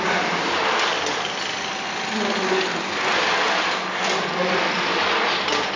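CNC plasma table running, with short pitched whirs from its gantry drive motors that come and go over a steady hiss, and a few sharp clicks.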